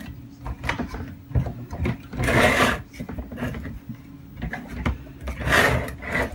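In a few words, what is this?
wood handling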